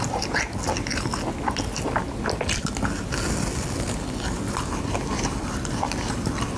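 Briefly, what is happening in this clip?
Dried gamtae seaweed sheets crackling and crunching as they are torn and chewed, a dense, irregular run of sharp crackles.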